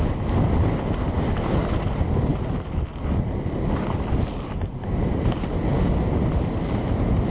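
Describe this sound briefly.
Wind buffeting a helmet-mounted camera's microphone and tyres rumbling over a dirt trail as a mountain bike descends at speed.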